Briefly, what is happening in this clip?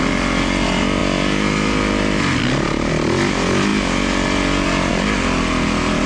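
450cc four-stroke single-cylinder dirt bike engine under way off-road, its pitch rising and falling again and again as the throttle is worked. Loud throughout.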